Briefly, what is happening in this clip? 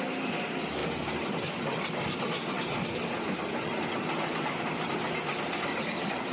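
Caterpillar 320C excavator's six-cylinder diesel engine running steadily under load as the hydraulic boom and arm work, with scattered knocks and clanks from the machine.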